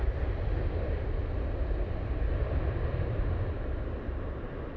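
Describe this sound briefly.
Airbus A330-300 jet engines, growing steadily louder as the airliner approaches to land.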